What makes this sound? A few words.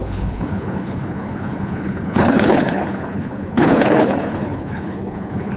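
explosion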